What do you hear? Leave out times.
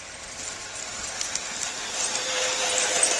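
Large-scale garden-railway model freight train rolling along outdoor track: a steady rolling noise of metal wheels on rails, scattered with small clicks.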